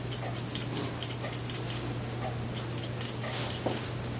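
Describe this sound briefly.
Scissors snipping through wet hair in short runs of quick clicks over a steady low hum, with a dog whimpering now and then.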